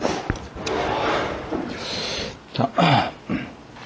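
A man eating very spicy noodles, with heavy noisy breaths and mouth sounds. About three seconds in comes one loud, short vocal exhale that falls sharply in pitch, a gasp from the heat of the food.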